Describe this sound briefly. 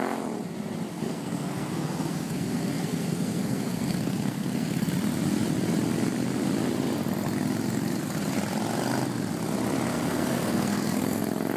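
A procession of motorcycles, sport bikes and cruisers, riding past one after another, their engines overlapping and revving up and down as they pull away.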